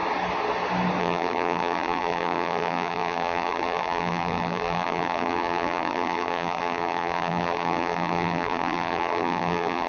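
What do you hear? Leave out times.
A steady, even rushing noise with a faint low hum underneath.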